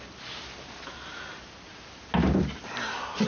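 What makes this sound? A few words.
paint scraper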